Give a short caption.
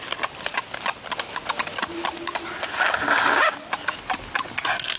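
Close-up eating of cooked crab: wet chewing and sucking with a quick, steady run of crackling clicks as crab shell and meat are bitten and pulled apart, and a few louder slurping sucks along the way.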